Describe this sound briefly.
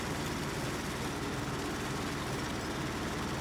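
BJR Falcon 40 articulated tractor's engine running steadily, heard from the driver's seat, with a clear steady hum.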